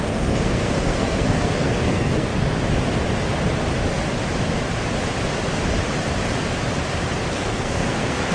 At the seaside, Sound of the waves, Very hot weather
Zoom H2n MS+ XY